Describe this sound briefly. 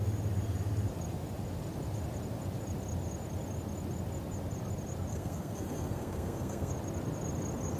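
Grassland insects trilling, a steady, rapidly pulsing high-pitched chorus.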